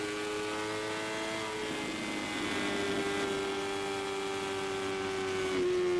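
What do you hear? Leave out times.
Sport motorcycle engine at speed on a race track, its revs climbing and falling through the corners.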